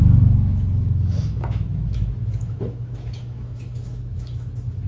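A low rumbling hum, loudest at the start and easing off, with scattered light clicks and small wet smacks of eating at a dining table: spoons on bowls and chewing.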